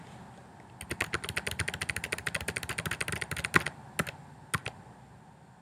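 Computer keyboard typing: a quick run of keystrokes entering a card number and its details, followed by two separate single clicks.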